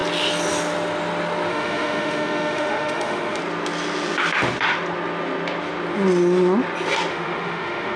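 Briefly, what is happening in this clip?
Steel kitchen vessels clinking sharply now and then as rice is washed by hand in a steel bowl of water, over a steady hum.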